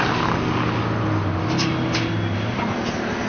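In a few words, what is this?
race car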